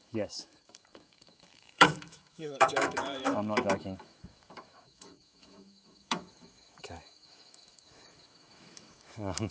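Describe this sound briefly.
Night insects trilling steadily at a high pitch.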